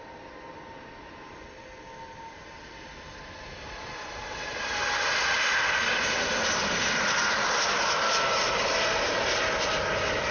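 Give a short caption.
Twin turbofan engines of an Airbus A320-family airliner at takeoff thrust.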